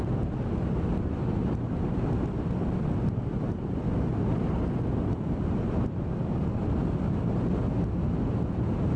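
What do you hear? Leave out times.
Wind rushing over the microphone at road speed, over the steady running of a Honda VFR1200F's V4 engine.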